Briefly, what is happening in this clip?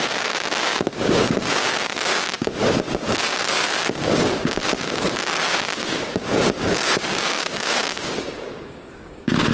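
Aerial fireworks bursting and crackling.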